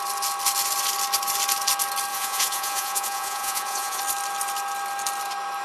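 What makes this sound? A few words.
paper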